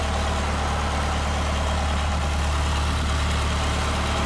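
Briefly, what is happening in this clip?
Trackless MT5 tractor's engine idling steadily, a low even hum.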